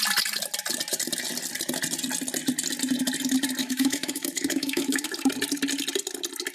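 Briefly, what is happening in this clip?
Thick cream (malai) poured in a stream from an aluminium pot into an earthenware pot, splashing and gurgling.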